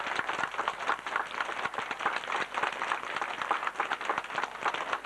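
A crowd of people applauding: steady, dense clapping.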